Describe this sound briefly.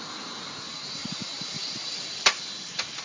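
Blade mQx micro quadcopter's motors and propellers whining steadily.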